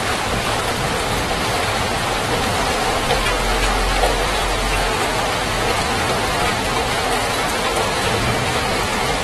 Soundscapes > Urban
Thunderstorm in the city
A thunderstorm from my terrace, with the sound of rain falling on the shed.
field-recording, lightning, rain, rainstorm, storm, thunder, thunderstorm, weather